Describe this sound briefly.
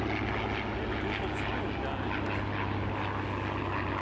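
Piston-engined warbirds flying past.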